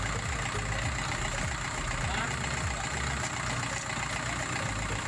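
Farm tractor engine idling steadily, with a pulsing low rumble.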